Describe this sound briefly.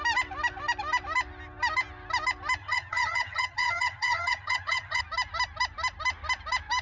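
A large flock of snow geese calling overhead: a dense, continuous chorus of high yelping honks.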